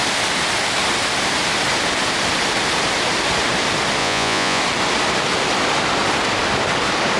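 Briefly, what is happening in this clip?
A flooded river's water pouring over a concrete intake weir and through its sluice channel.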